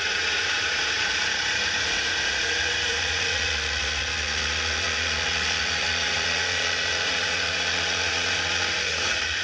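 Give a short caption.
Air-cooled 1200cc Volkswagen flat-four of a Formula Vee race car at racing speed, heard from on board. The engine note climbs steadily.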